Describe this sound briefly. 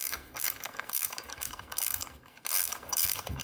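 Ratchet socket wrench clicking in quick bursts, its pawl skipping on each back-stroke as the 19 mm buttstock nut is backed off through a long extension.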